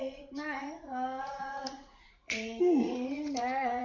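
A single voice singing unaccompanied, holding notes and sliding between them. Singing stops briefly, and a sharp click sounds about two and a half seconds in, as the singing starts again.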